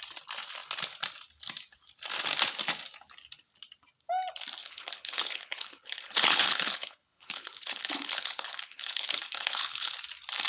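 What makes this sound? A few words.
snack wrapper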